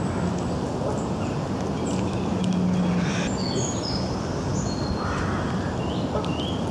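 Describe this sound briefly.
Woodland birdsong.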